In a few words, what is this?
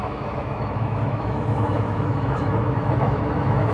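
train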